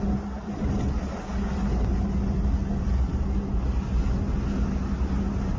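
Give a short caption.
Car driving along at road speed, heard from inside the cabin.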